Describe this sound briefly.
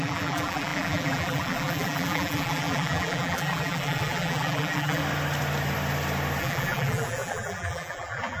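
Shantui SD16 crawler bulldozer's diesel engine running steadily under load while it pushes earth.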